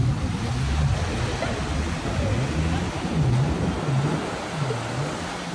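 Sea surf washing on the beach under steady wind noise on the microphone, with a low hum that wavers up and down in pitch and fades after about four seconds.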